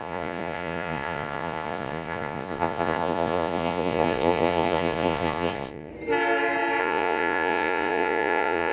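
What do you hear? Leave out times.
Diesel locomotive's multi-chime air horn sounding three blasts.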